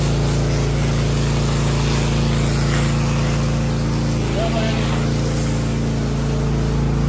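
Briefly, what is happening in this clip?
A hose jet spraying water onto a wet concrete floor, with a steady motor hum running underneath.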